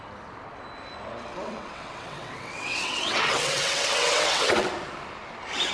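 Arrma Big Rock 3S RC monster truck accelerating over dirt. About two and a half seconds in, its brushless motor's whine rises over the hiss of tyres throwing loose dirt. A sharp knock comes about four and a half seconds in, and a shorter burst of motor and tyre noise follows near the end.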